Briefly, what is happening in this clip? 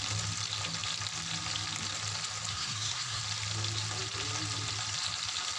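Mushrooms sizzling steadily as they fry in oil and ghee in a kadhai, with a steady low hum underneath.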